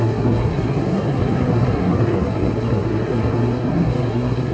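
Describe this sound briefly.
A passing engine heard from a distance.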